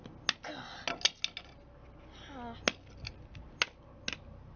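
A steel claw hammer knocking and prising at a small plastic Bluetooth speaker on concrete, working a metal part loose. The sound is a run of sharp clinks and knocks, about nine, at uneven intervals.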